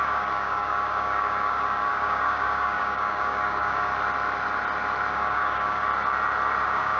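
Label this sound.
paramotor engine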